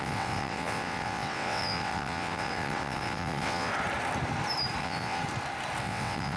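Bicycle rolling fast downhill on an asphalt road: steady tyre and wind noise with a steady whir and occasional small bumps. Short high bird chirps come through several times.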